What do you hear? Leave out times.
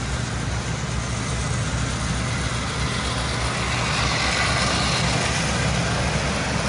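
Several vintage electric tinplate toy trains running on three-rail tinplate track: a steady rumble of metal wheels and motors on the rails.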